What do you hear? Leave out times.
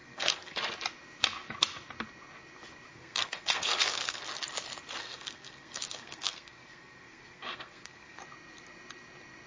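Small plastic Lego Bionicle pieces clicking and tapping as they are handled and snapped together.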